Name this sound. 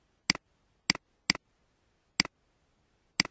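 computer mouse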